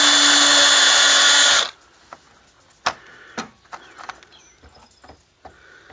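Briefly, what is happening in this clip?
Handheld power drill-driver running at a steady pitch, backing screws out of the router's boards.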